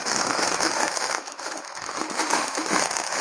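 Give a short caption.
Foil-lined plastic snack packet crinkling and crackling as it is handled and torn open by hand, in two long stretches with a short lull in between.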